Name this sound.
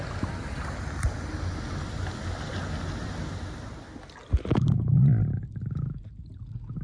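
underwater ambience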